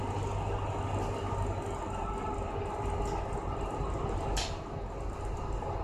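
Steady drone of an ASD tug's twin stern diesel engines heard inside the wheelhouse, with a low hum under it. A single short click about four and a half seconds in.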